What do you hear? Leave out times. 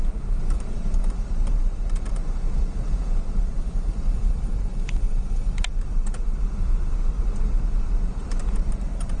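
Steady low rumble of a car's engine, tyres and wind heard from inside the moving cabin.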